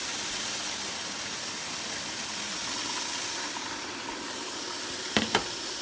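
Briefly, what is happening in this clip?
Steady rushing hiss around a stovetop steamer pot at the boil.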